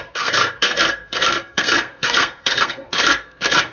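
Hand scraping at the rusted sheet-steel front panel of a Ferguson TEF20 bonnet: a rhythmic rasping of metal on corroded metal, about two strokes a second. The rust has eaten right through the panel.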